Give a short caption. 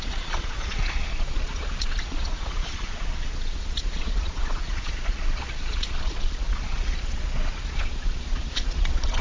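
Kayak paddling: water splashing and dripping off the paddle with small irregular clicks, over a steady low rumble.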